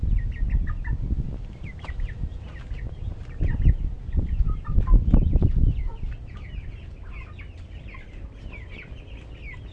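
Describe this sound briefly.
Domestic chickens clucking, many short high calls scattered throughout.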